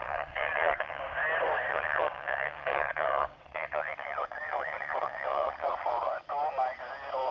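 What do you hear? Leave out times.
Voices of amateur radio stations coming out of a Yaesu FT-470 handheld's speaker, received through the AO-91 FM satellite.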